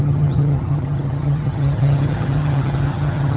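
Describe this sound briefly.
A motor engine hums low and steady as a vehicle passes.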